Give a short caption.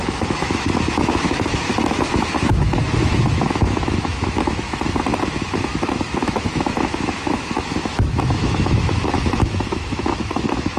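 Fireworks going off: a dense, unbroken crackle of many small rapid reports, with occasional louder bangs among them.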